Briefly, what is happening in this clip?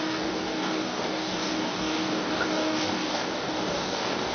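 Fried rice sizzling in a large frying pan, a steady hiss, with a few light clicks of the spoon as it is stirred and a steady hum underneath.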